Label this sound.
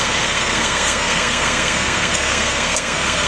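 truck engine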